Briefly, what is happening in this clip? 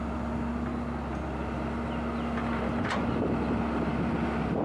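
Sumitomo hydraulic excavator's diesel engine running steadily as it digs and dumps soil, with sharp clanks from the bucket and boom linkage now and then.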